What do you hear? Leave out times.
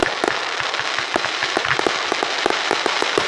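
Fireworks display.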